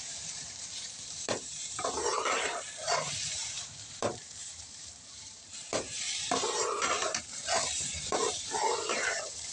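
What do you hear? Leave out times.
A metal spoon stirs and scrapes egg and semolina halwa as it fries in an aluminium pan over a steady frying hiss. The spoon knocks sharply against the pan several times.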